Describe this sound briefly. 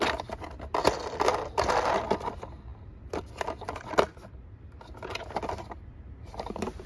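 Plastic toy ambulances being handled in a cardboard box: a run of irregular clicks and knocks.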